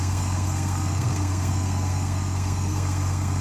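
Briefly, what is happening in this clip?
Diesel engine of a Komatsu hydraulic excavator working while digging and loading soil into a dump truck. It first runs as a steady low drone.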